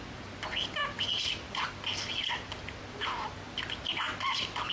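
Talking pet budgerigar chattering in short bursts of scratchy chirps and warbles, with brief pauses between them.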